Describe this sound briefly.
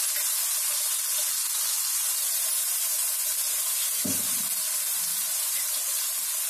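Shallots, garlic and a ground paste frying in hot oil in a metal kadai, giving a steady sizzle.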